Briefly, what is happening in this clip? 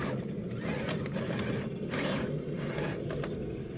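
1/10 scale RC rock crawler's electric motor and gears whining steadily as it crawls up a tight rock crack, with frequent sharp clicks and knocks of its tyres and chassis against the rock.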